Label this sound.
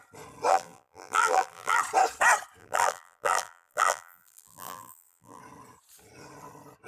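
dog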